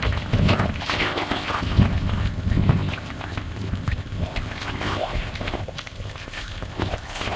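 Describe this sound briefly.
Wind and sea water sloshing around a fishing kayak on open ocean, rising and easing.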